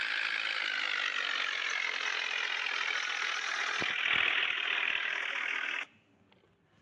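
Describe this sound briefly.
Red plastic toy tractor pushed by hand over dry, stony soil: a steady mechanical whirring rattle of its plastic gears and wheels.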